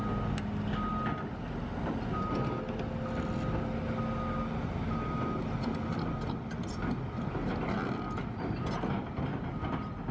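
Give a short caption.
Hitachi ZX270 LC excavator travelling.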